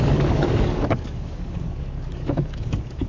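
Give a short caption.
Heavy rain falling on a vehicle with its engine running underneath as a steady low hum.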